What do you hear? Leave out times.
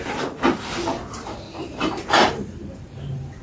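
Plastic toiletry bottles and containers being picked up and set down on hard bathroom surfaces: a series of short knocks and clatters, about seven of them.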